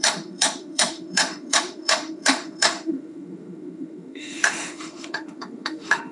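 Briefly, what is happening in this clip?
Hammer tapping a small chisel to cut the mouth line into a steel bear head.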